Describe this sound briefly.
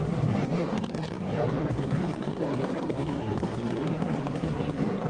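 Mascletà firecrackers and aerial salutes going off in a dense, unbroken barrage of rapid bangs. The noise is so loud that the camera's audio overloads and distorts.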